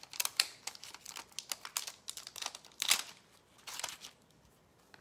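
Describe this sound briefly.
Plastic and paper crafting supplies being handled.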